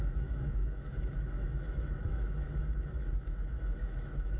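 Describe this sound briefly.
Wind and road noise on a bicycle's handlebar-mounted camera while riding: a loud, steady low rumble.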